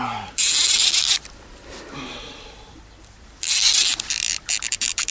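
A man's short grunt falling in pitch, then two loud rushing bursts of a fishing reel's drag giving line to a big catfish. The second run slows into a string of separate clicks that thin out.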